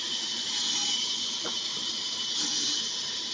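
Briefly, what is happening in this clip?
Band saw running with a steady high whine.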